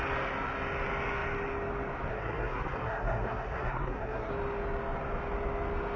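Steady outdoor background noise: a low rumble with a faint, steady engine-like hum, the rumble growing louder near the end.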